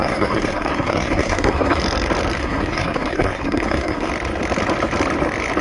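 Toy RC car's small electric motor and gearbox running as it drives, a steady rattly whirring of gears.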